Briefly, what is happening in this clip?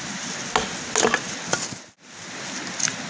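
A bladed tool chopping and splitting wood: a series of sharp, irregular wooden knocks, about eight in all.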